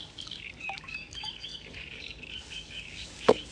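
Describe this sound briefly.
Birds chirping in quick series of short notes.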